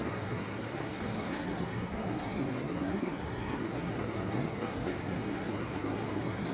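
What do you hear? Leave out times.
CNC drilling machine running, its drill cutting into a metal workpiece clamped in a four-jaw chuck: a steady mechanical noise with a few sharp ticks scattered through it.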